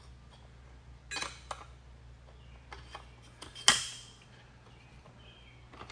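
Metal diffusers and shims of a multistage booster pump's impeller stack clicking and clinking as they are seated and pressed down on the shaft. A few separate light metallic clicks, the loudest about three and a half seconds in with a short ring.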